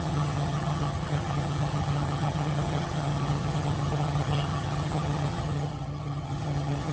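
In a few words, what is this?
bulldozer engine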